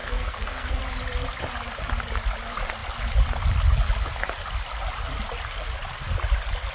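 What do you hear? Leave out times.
Shallow stream trickling over rock, giving a steady faint hiss of running water.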